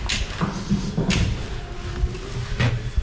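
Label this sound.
footsteps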